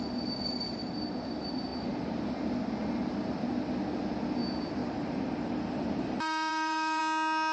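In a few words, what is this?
train horn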